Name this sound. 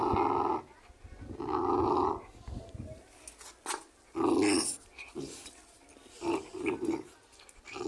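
dog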